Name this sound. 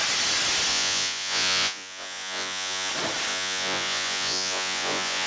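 steam locomotive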